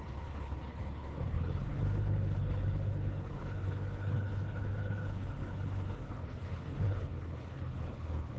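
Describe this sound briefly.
Vehicle engine running on the move, its pitch drifting slowly up and down, over a steady low rumble of road and wind noise.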